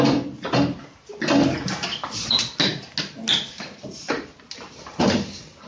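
Metal-framed school chairs being moved and set down: a string of irregular knocks and scrapes on the floor, with a few short squeaks, and people shuffling into their seats.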